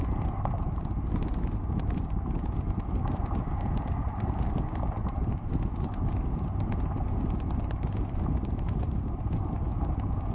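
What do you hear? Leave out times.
2011 Mercedes-Benz G55 AMG's supercharged 5.4-litre V8 cruising at steady highway speed, its side exhaust heard close up from a microphone mounted outside the car. The exhaust drone stays even, with no revving.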